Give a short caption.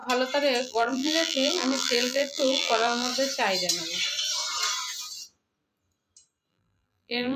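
Raw potato wedges sizzling in hot oil in a karai.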